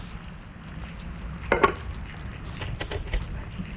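Steady rain falling, with a low rumble underneath. A sharp knock comes about two seconds in, followed by a few light taps.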